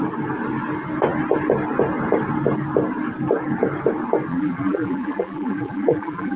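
A marker pen writing on a whiteboard: short, irregular strokes and taps, a few each second, as letters are drawn.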